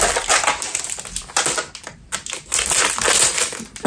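Plastic packaging crinkling and rustling in irregular bursts as it is handled and pulled open, with one sharp knock about four seconds in.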